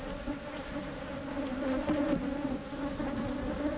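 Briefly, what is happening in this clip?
Wild honey bees buzzing steadily around their nest hole in the ground.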